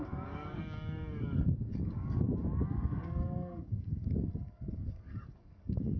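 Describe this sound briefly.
Heifers mooing, several calls from more than one animal, some overlapping, each rising and falling in pitch.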